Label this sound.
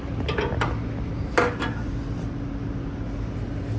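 surface cleaning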